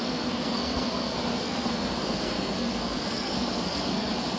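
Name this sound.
metro train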